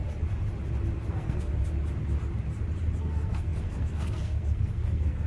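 Paintbrush dabbing and stroking gouache onto paper, a faint run of soft scratchy strokes several times a second, over a low steady room hum.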